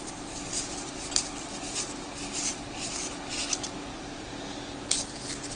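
Baseball trading cards being thumbed through by hand, the card stock sliding and flicking against itself in irregular soft scrapes with a couple of sharper ticks, over a faint steady hum.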